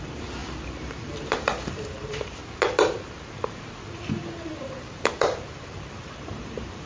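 Three pairs of sharp clicks, each pair a fraction of a second apart, over quiet room tone, with a brief faint cat chirp about three and a half seconds in.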